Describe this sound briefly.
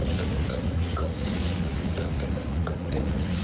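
Sauce and meat sizzling in a hot wok while a metal ladle stirs and scrapes against it, with scattered sharp clinks of the ladle on the metal.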